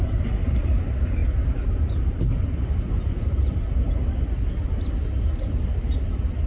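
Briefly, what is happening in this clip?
Distant jet airliner engines at takeoff thrust: a steady low rumble.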